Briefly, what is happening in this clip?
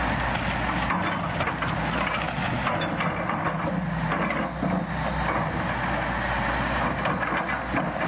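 An excavator bucket crushing a small motorboat, the hull and cabin breaking up in a continuous run of cracking and crunching over the excavator's running diesel engine.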